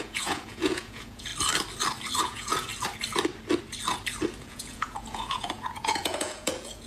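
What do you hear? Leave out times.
Hard clear ice being crunched and chewed between the teeth.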